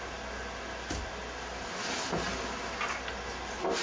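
Plastic lid being pressed onto a flour storage container and the container knocked about and set down on a table: a few light knocks, then a louder clatter near the end.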